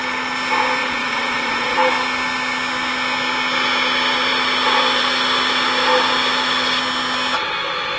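MTH RailKing Union Pacific Big Boy O-gauge model steam locomotive running along the track, giving a steady hissing whir with a low hum underneath. The hum stops near the end.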